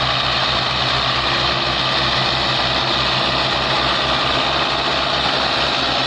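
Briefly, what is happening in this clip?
Diesel tractor engines of a Belarus 510 and a Massey Ferguson 260 running steadily under load, pulling a fully loaded trolley across soft ground.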